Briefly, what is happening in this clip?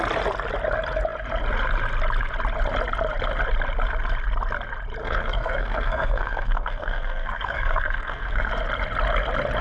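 Water rushing over an action camera's waterproof housing held underwater from a moving boat.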